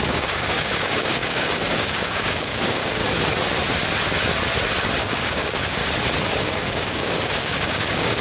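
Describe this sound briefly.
Compressed air from an air compressor's nozzle blasting at a fidget spinner.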